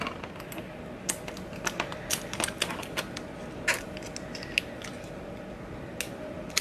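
Fingers and fingernails handling a small acrylic keychain covered in vinyl and transfer tape: irregular light clicks and scratches, a few sharper ticks, over a faint steady hum.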